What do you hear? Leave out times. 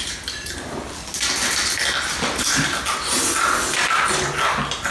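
Crispy fried chicken being bitten, torn and chewed close to the microphone, amid the clatter of foam cups, a lid and tableware on the table.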